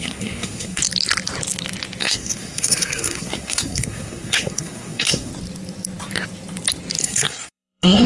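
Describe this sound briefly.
A Jack Russell terrier biting into a raw red pepper: a quick, irregular run of sharp, crunchy bites.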